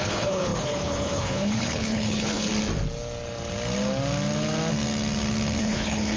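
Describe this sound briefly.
A compact demolition derby car's engine, heard from inside the stripped cabin, revving up and down over and over as the car drives and reverses, with occasional bangs of metal hitting metal.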